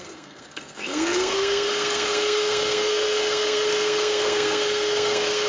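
Ikon electric hand mixer switching on about a second in, its motor whine rising quickly to a steady pitch, then running loud and steady as the beaters whisk eggs in a stainless steel bowl.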